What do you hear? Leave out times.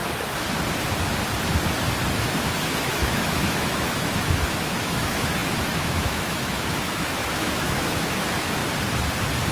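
Steady hiss and wash of surf breaking on a sandy beach, even and unbroken.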